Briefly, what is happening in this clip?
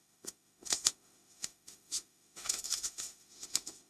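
A sheet of origami paper crinkling in short, crisp, irregular snaps as fingers fold it and press down the creases.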